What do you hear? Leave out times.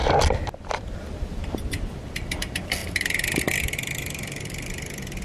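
A BMX bike ridden across a rubber playground surface: tyres rolling and parts rattling.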